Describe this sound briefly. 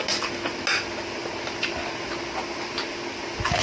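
Eating sounds: chewing and crunching of crisp fresh lettuce and glass-noodle salad.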